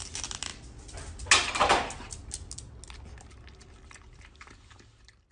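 Foil lid of a small yogurt cup crinkling and tearing as it is peeled open, loudest about one and a half seconds in, then a dog licking at the cup with faint wet clicks that fade out.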